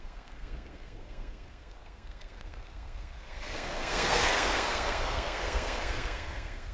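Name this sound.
waves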